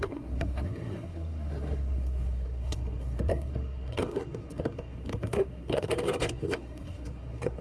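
Utility knife blade scraping and shaving the cut edge of a Jeep Wrangler JK's stock hard-plastic fender flare to trim it smooth: a run of short, irregular scrapes and clicks, busiest about four to six seconds in.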